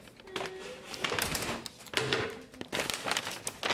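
Paper takeout bag and its stapled receipt rustling and crinkling as they are handled, in a string of irregular short crackles.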